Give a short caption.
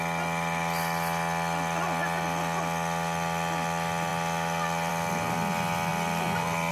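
Steady hum at one fixed pitch, with faint wavering sounds over it.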